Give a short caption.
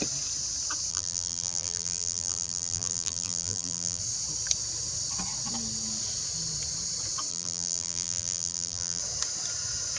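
Steady high-pitched chorus of forest insects, with a few faint clicks scattered through it.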